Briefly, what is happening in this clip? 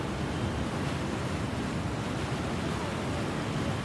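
Fast-flowing river water rushing: a steady, even hiss with no breaks.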